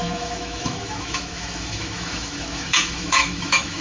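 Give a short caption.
Brass utensils being handled.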